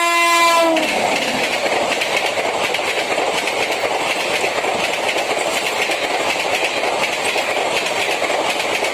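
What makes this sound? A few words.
passenger train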